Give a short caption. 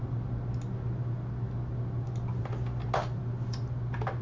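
Computer keyboard keys clicking sparsely and irregularly during text editing.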